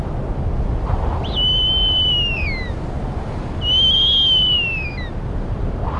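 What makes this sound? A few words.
snowy owl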